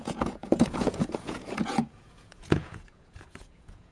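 Hands rummaging in a cardboard box, with cables and packaging rustling and scraping against the cardboard for about two seconds. After that comes a single sharp knock and a few light ticks.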